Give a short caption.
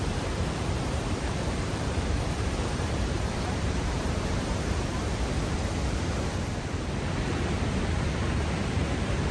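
The Lower Falls of the Yellowstone River, heard from the brink: a steady, loud rush of plunging water with a deep rumble underneath.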